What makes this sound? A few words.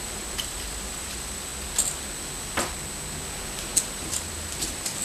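cat paws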